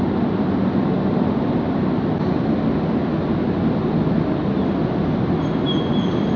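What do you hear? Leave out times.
A steady rushing noise with no clear pitch or rhythm.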